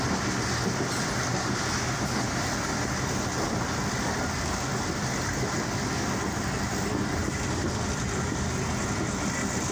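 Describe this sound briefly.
Rehman Baba Express passenger train running at speed, heard from aboard a coach: a steady, unbroken rumble of the wheels and carriage on the track.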